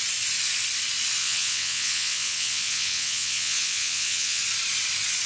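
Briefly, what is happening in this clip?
Air-powered bed liner spray gun spraying Raptor bed liner, laying down a light, sticky first texture coat: a loud, steady hiss of air and liner.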